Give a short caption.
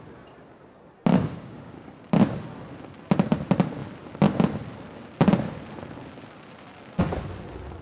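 Aerial firework shells bursting in the sky.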